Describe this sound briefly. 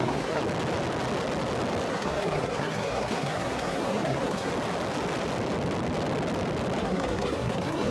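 Engine of a Peugeot open-cockpit prototype race car running at speed, heard onboard mixed with heavy wind rush on the microphone.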